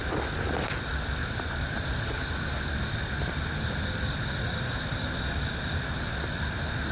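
Steady chorus of night insects, a continuous high chirring over a low rumble, with two sharp clicks within the first second.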